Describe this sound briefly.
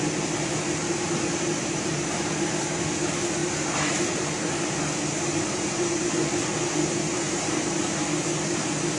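EPE foam laminating machine running: a steady hum with several held low tones and a constant hiss.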